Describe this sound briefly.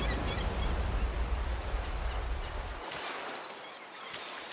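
Ocean surf washing over a shallow, wet beach.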